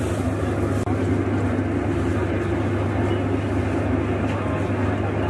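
Steady, unbroken din of a busy street, with a constant low hum underneath.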